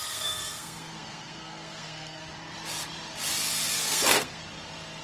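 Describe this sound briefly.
Cordless drill driving a deck screw into a wooden obelisk frame.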